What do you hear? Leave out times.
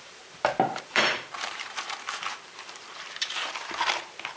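Crisp napa cabbage leaves crinkling and tearing as they are broken off the head.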